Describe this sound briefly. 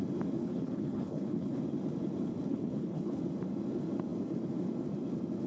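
Boeing 737-800's CFM56-7B jet engines at takeoff thrust, heard inside the cabin over the wing: a steady, loud, low rush through the takeoff roll.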